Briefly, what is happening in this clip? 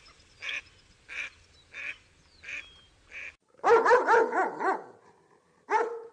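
A run of different animal sounds.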